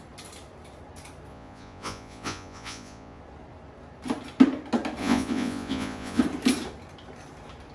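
Metal kitchen tongs clacking and scraping against crabs and the inside of a plastic cooler as crabs are picked out: a scatter of clicks and short rattles, loudest in two bursts about halfway through and near the end.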